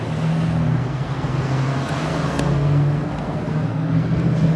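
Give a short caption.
Honda Monkey 125's air-cooled single-cylinder four-stroke engine running, its revs rising and falling a few times as the throttle is blipped.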